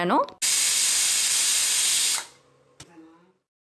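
Premier pressure cooker whistling: steam hisses out under the weight in one steady burst of nearly two seconds, then stops sharply. The whistle is the sign that the cooker is at full pressure, and the cook counts two of them before opening it.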